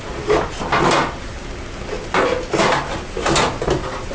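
Molded plastic rear fender and floorboard panel of a John Deere GT235 garden tractor being pried up and lifted off: a string of irregular knocks and rattles as it comes loose.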